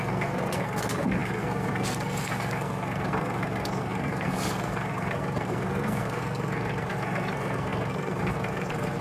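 Pickup truck engine idling with a steady low hum, with a few short crackles of hay being handled in the first half.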